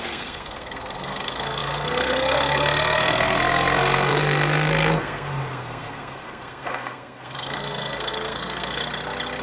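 Small van engine revving under load, rising steadily in pitch for about four seconds. It breaks off suddenly about halfway, then starts rising again near the end.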